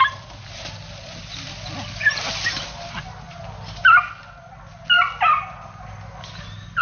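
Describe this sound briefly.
Several young Plott Tan hounds (Plott hound crossed with black and tan coonhound) barking and howling.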